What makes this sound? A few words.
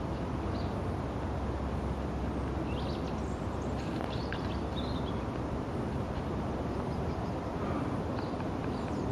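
birds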